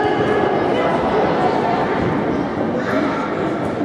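Voices shouting and calling out across a large echoing sports hall during a futsal game, with one raised call at the start and another about three seconds in.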